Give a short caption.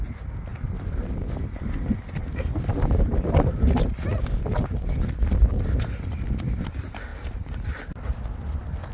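Wind buffeting a phone microphone, a continuous uneven rumble, with the repeated thud of running footsteps on pavement.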